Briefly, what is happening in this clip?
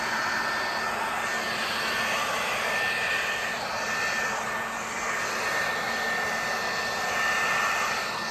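Corded electric leaf blower running steadily with an even high whine over the rush of air, blowing cut grass off a concrete sidewalk.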